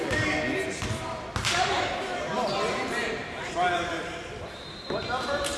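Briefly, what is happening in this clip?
Basketball game in a large gym: a ball bouncing on the hardwood court, with players' and spectators' voices shouting over the play, all echoing in the hall.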